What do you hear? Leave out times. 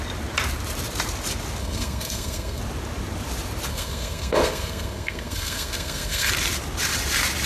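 Unpacking a new benchtop thickness planer: plastic wrapping and small parts bags rustling, with irregular knocks and clunks of the machine and its parts being handled on the bench.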